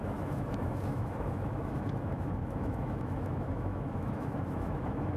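Steady low rumble of a Mercedes diesel-chassis Class C motorhome driving at about 60 km/h: road and engine noise heard from inside the cab.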